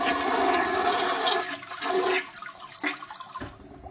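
Toilet flushing: a loud rush of water that dies away about three and a half seconds in.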